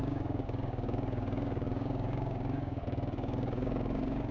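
Kawasaki KLR650's single-cylinder four-stroke engine running steadily under load in a low gear on a steep hill climb.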